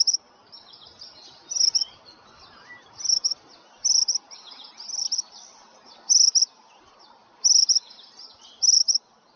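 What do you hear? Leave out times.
Mantenan sepah padang, a minivet, calling.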